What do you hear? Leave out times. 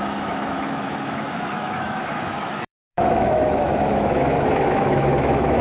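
Helicopter flying low overhead, a steady engine and rotor noise.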